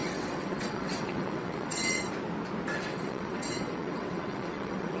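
Steady background noise with a few brief clinks and scrapes. The loudest is a short scrape about two seconds in.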